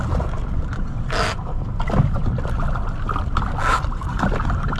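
Boat engine running steadily with wind and water noise over it. There are two short rushing noises, about one and a half seconds in and again near four seconds.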